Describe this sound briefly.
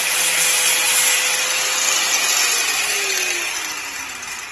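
Small corded angle grinder with a cutting disc running and cutting through the metal collar on a vertical antenna tube: a steady whine over a rough hiss.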